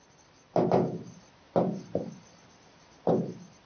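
Stylus writing on an interactive whiteboard screen: about six irregular taps and knocks of the pen tip on the glass, with faint scratching between them.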